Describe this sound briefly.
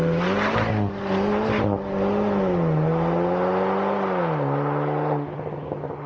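Cupra Formentor with an asg valve-controlled sport exhaust setting off hard and accelerating away.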